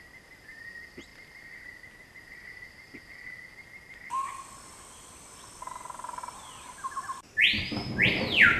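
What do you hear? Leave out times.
Rainforest sounds from several short clips cut together.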